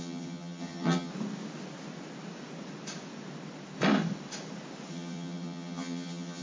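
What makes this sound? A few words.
kitchen knock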